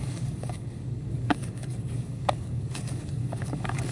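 Rustling of a cloth bag as a gloved hand rummages inside it to draw a card, with a few sharp clicks of cards knocking together, over a low steady hum.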